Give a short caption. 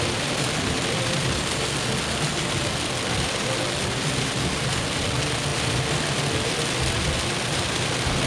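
Heavy rain on a moving car, mixed with the car's engine and tyre noise on the wet road, heard from inside the cabin.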